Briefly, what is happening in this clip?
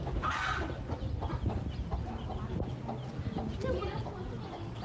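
Chickens clucking and calling in short bursts.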